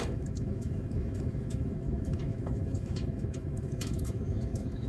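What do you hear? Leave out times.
Wood fire crackling inside a tent wood stove, with a few sharp pops scattered through, over the steady low rumble of Lake Superior waves breaking on the beach, which are pretty loud.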